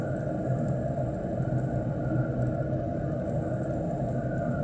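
Steady low rumbling noise from the stovetop as carrot strips and raisins cook in a nonstick pan, with no stirring or knocks.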